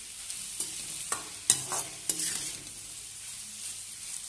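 Steel ladle scraping and clinking against a steel kadai as diced pumpkin frying in oil is stirred to mix in salt, over a steady sizzle. The stirring strokes stop about three seconds in, leaving the pumpkin sizzling alone.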